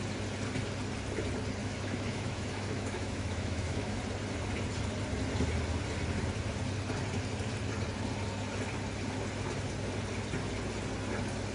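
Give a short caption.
Aquarium filter pump running: a steady rush of moving, splashing water over a low, even motor hum.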